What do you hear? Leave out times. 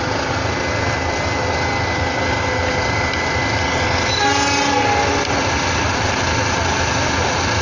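Diesel locomotive approaching slowly over a set of points, its engine rumbling steadily.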